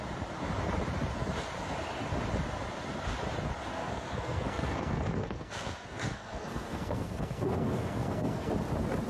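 Strong cyclone wind gusting with heavy driving rain, the gusts buffeting the microphone.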